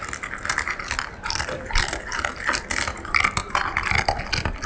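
A pet eating dry kibble, crunching and chewing the hard pellets in a quick, irregular series of crunches.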